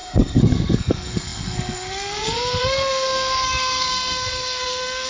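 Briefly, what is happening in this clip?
Electric motor and propeller of a Pelikan Beta 1400 RC motor glider whining steadily in flight.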